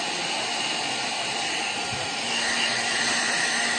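Hair dryer blowing steadily, its motor tone a little louder from about halfway through.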